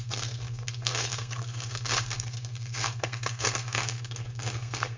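Gold foil wrapper of a Panini Gold Standard football card pack crinkling and crackling as it is torn open by hand.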